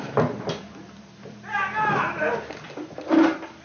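Men's voices speaking and exclaiming on set, unclear to the recogniser, with a loud outburst about three and a half seconds in. A couple of sharp knocks come about half a second in.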